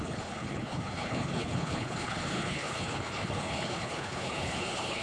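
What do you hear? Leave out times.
Boeing 737-800's CFM56-7B turbofan engines running steadily as the airliner rolls along the runway.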